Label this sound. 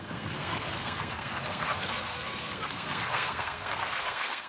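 skis on snow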